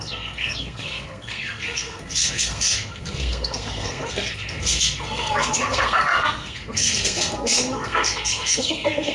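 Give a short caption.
A flock of Aseel chickens squawking and clucking now and then, among frequent short, sharp taps and rustles as the birds move and peck about.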